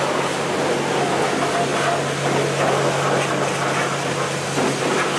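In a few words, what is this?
pressure washer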